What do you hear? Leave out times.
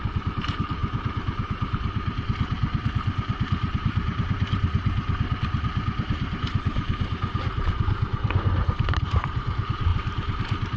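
The engine of an outrigger fishing boat running steadily at trolling speed, its fast, even firing pulse unchanging throughout.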